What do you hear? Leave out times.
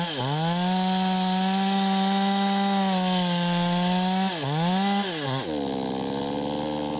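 Two-stroke gas chainsaw cutting through a tree trunk at full throttle.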